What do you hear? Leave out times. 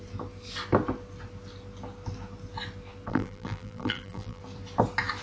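Irregular knocks and clicks from a bowl of cutlet mixture being stirred and mixed by hand, with a few sharper knocks against the bowl, over a faint steady hum.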